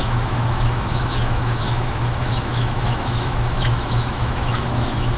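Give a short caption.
Small birds chirping repeatedly, faint, over a steady low hum.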